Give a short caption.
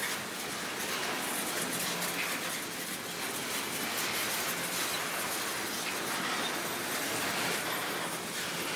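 Freight train's tank cars and double-stack container well cars rolling past at close range: a steady loud rolling noise with a continuous run of wheel clicks.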